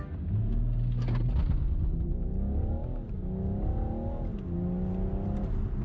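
BMW 640d's twin-turbo diesel engine pulling hard from a launch-control start, heard inside the cabin. Its pitch climbs, drops about three seconds in and again a second and a half later as the 8-speed automatic shifts up, then holds steady.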